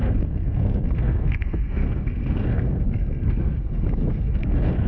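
Wind buffeting the microphone on a fast dryland run, with a rapid irregular patter of footfalls from two greyster sled dogs running in harness.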